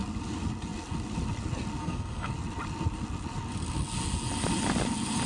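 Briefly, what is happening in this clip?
Wind rushing and buffeting over the action camera's microphone as a bike descends a paved road, mixed with tyre noise on the asphalt.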